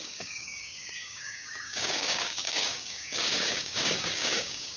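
Dry leaves and brush rustling in about five quick swishes, starting about two seconds in.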